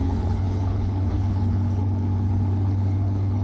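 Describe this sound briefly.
Motorcycle engine running on the move through mountain bends.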